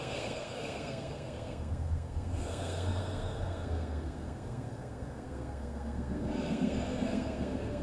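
Slow, deep breathing through the nose, picked up close on a clip-on mic: soft hissing breaths that swell and fade about three times, over a faint low room hum.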